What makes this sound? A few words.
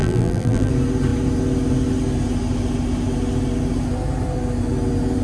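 crane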